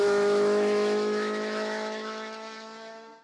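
Osella PA9 race car's engine running hard with a steady note as the car pulls away, growing fainter with distance, then cut off suddenly near the end.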